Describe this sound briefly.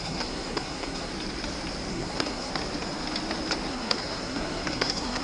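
Miniature live-steam locomotive running slowly on a ground-level track with wagons in tow: a steady hiss of steam, with irregular sharp clicks as the wheels pass over rail joints.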